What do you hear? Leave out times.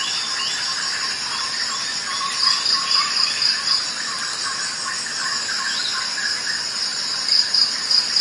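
Insect chirping, cricket-like.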